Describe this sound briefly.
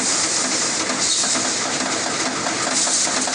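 Yamada Dobby high-speed stamping press running continuously, a loud, steady, fast mechanical clatter.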